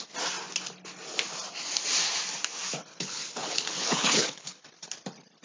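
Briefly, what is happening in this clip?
A cardboard shipping box being opened and unpacked by hand: a busy run of scraping, rustling and crinkling of cardboard and packing, with a few brief pauses.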